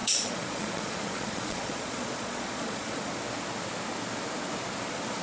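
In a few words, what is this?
tripod leg lock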